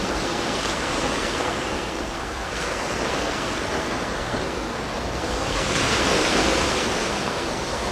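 Steady wash of sea waves with wind noise, swelling once about five and a half seconds in.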